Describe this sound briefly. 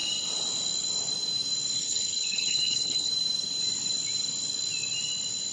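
Steady, high-pitched insect chorus.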